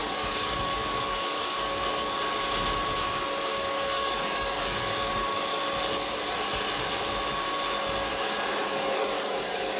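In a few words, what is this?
vacuum cleaner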